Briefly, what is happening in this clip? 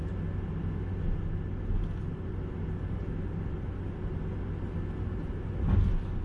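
Engine and road noise heard from inside a moving bus: a steady low drone.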